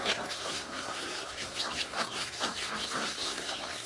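A metal ladle stirring and scraping through a bubbling, sizzling syrupy liquid in a metal wok: a steady dense crackle of small pops, with the ladle's clicks against the pan.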